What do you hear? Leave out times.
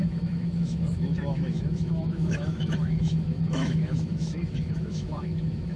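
Steady low hum inside an Airbus A320 cabin while the airliner taxis, its engines running at idle, with indistinct voices over it.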